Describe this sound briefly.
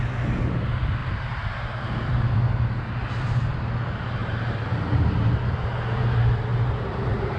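Road traffic going by, cars and trucks: a continuous wash of noise that swells and fades over a steady low hum.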